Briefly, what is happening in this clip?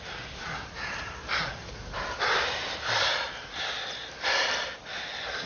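Men breathing hard.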